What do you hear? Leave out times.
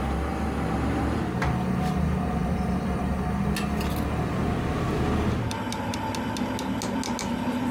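Steady machine hum with a held whine throughout.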